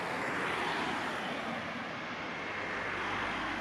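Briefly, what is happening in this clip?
Cars driving past one after another, engine and tyre noise swelling as each one passes and fading away.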